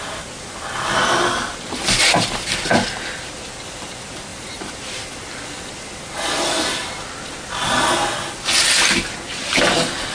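Pencil drawing lines on cardboard against a plastic set square: a handful of short, scratchy strokes with a few light knocks as the square is shifted.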